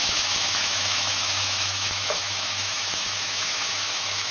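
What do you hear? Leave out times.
Chopped vegetables sizzling in hot oil in a wok just after a splash of water is added: a steady hiss as the water boils off in steam, with a wooden spatula stirring through it.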